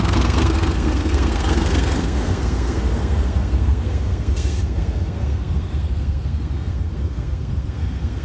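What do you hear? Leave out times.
Two Class 37 diesel locomotives, 37421 and 37099, their English Electric V12 engines thrashed under power as the test train pulls away. It is a heavy, steady low engine drone.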